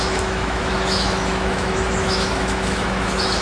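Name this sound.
bird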